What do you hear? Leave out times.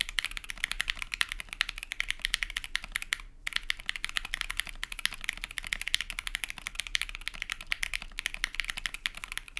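Fast, continuous typing on a TOFU65 mechanical keyboard fitted with Alpaca V2 linear switches and PBT keycaps, a dense run of key clacks with a couple of brief pauses.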